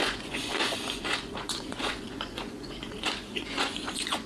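Close-up chewing of a bite of Popeyes fried chicken thigh, the crispy breading crunching and crackling. The loudest crunches come in the first second, followed by a run of softer ones.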